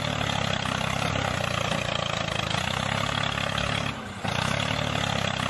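Tractor engine running steadily, with a brief drop in level about three and a half seconds in.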